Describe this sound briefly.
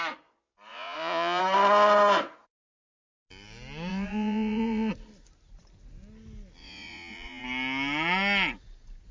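Cows mooing.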